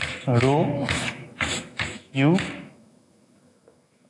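Chalk tapping and scraping on a blackboard in quick strokes as a formula is written, with a man's voice saying a couple of short words; it goes nearly quiet for the last second.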